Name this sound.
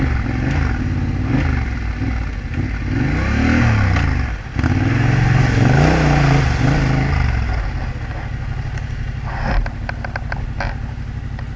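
motorcycle engine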